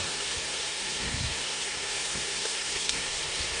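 Steady sizzling hiss of a pot of soup cooking over a wood-and-charcoal fire in an open brazier, with a few faint clicks and knocks.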